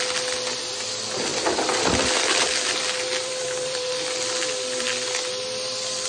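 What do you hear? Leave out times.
Aeroswift vacuum cleaner running with a steady motor whine while it sucks up a crunchy debris mix that crackles and rattles through it.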